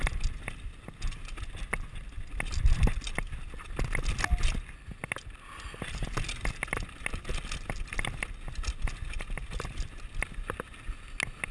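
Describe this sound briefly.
Mountain bike descending a rocky, gravelly trail: tyres crunching over stones, with many sharp clicks and knocks of bike rattle and a low rumble that swells on the rough sections.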